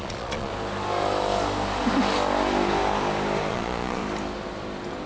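A motor vehicle's engine passing on the street: it swells over the first couple of seconds, is loudest about halfway, then fades, over a steady low traffic hum. A brief sharp sound comes about two seconds in.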